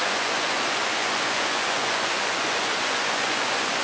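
A steady, even rushing hiss like running water, with no change in level and nothing else standing out.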